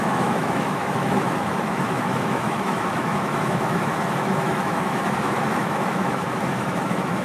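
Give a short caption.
Road noise from a vehicle at highway speed among tractor-trailers.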